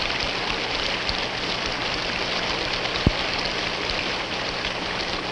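Steady hiss of falling water, like rain or dripping in a wet forest, with a single sharp click about two and a half seconds in.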